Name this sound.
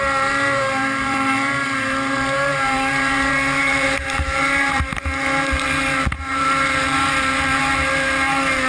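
snowmobile engine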